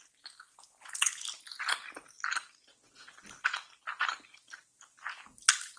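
Close-miked chewing of a mouthful of kimchi fried rice: irregular short wet, crunchy mouth sounds every half second or so, with a louder bite near the end as the next spoonful goes in.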